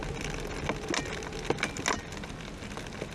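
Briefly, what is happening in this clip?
Irregular sharp clicks and taps on the waterproof housing of a GoPro Hero 3+ riding a high-altitude balloon payload, over a low steady hiss.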